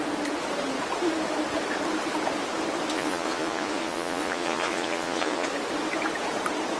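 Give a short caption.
Steady rushing of running water like a stream.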